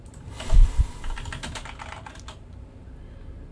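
Typing on a computer keyboard: a low thump about half a second in, then a run of key clicks, a short pause, and more typing near the end.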